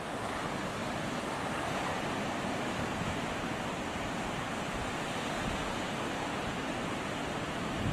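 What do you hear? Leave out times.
Sea surf breaking and washing up a sandy beach: a steady, unbroken wash of waves.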